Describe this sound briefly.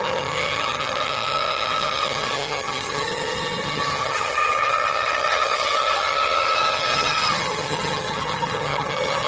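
Radio-controlled racing boats running at full speed on the water, a high motor whine of several tones that wavers a little in pitch and grows louder and softer as the boats pass.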